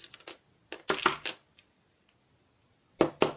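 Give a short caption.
Sharp metallic clicks and taps in several short clusters.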